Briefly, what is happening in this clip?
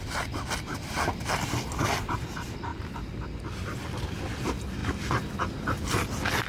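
Labrador Retriever panting in quick breaths while rubbing and rolling in sand, its body scraping through the sand.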